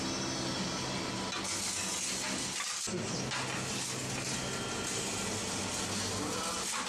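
Terracotta baking dishes clinking and scraping on the ledge of a wood-fired oven as they are handled and slid in: sharp clatters between about one and three and a half seconds in and again near the end, over a steady low hum.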